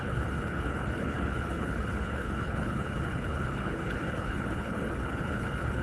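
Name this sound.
background noise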